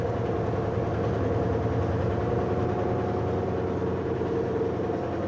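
Mabe Kraken top-load washing machine in its spin cycle, the drum spinning fast with a steady motor hum and whine made of several level tones.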